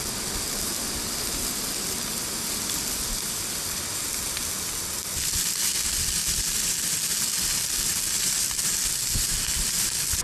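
Beef patty sizzling and frying in a stainless steel pan on a canister gas stove, a steady hiss that grows louder about halfway through and cuts off abruptly near the end. A low rumble runs underneath.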